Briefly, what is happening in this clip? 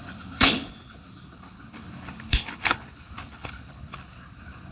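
Plastic toy rifle's spring action snapping.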